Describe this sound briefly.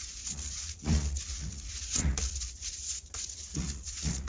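A flat paintbrush stroking Mod Podge glue over crinkled tissue paper on a board: soft, irregular swishing and scratching strokes.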